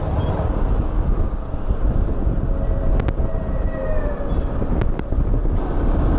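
Riding noise on a KTM 390 Adventure motorcycle: wind rushing on the microphone over the steady drone of the engine and road. A few sharp clicks about three and five seconds in.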